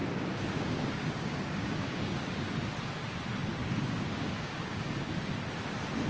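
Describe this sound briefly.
Strong wind blowing over the microphone and choppy waves washing on the shore: a steady rushing noise with a low rumble that swells and eases.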